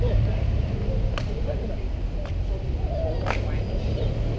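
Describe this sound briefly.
Wind rumbling over a bike-mounted camera's microphone while riding in urban traffic.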